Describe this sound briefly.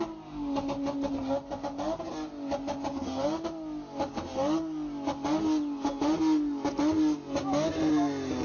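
A car engine is held at high revs during a spin. Its pitch rises and dips over and over as the throttle is worked.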